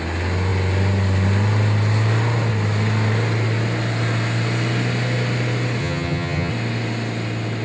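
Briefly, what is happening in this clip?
Hyundai Galloper short-body 4x4's engine working through deep mud. The revs rise and fall.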